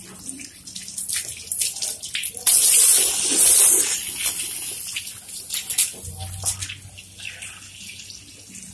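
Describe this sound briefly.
Water from a garden hose spraying and splashing onto a dog's wet coat and the tiled floor, the hiss swelling and fading unevenly as the spray moves.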